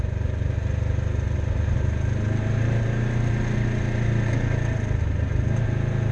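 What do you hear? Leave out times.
Engine of a 2016 Polaris RZR XP 1000 side-by-side, a 1000 cc parallel twin, running at low trail speed and heard from on board, its pitch rising and easing a little as it moves along.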